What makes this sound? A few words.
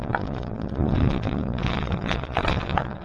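wind noise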